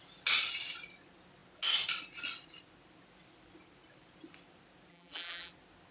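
Steel spoon clinking and scraping against a dish as chopped mango is spooned into cake batter: a few short, sharp clinks, the loudest near the end.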